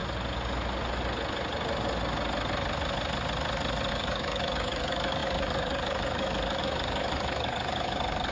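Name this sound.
van engine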